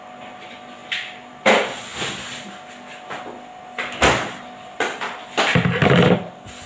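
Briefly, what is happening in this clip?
Kitchen handling noises: a handful of knocks and clatters of dishes and cupboard doors.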